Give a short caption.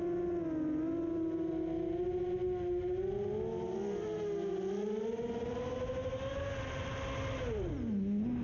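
FPV racing quadcopter's four 2205 brushless motors and 5-inch propellers whining, heard through the onboard camera, with air rushing past.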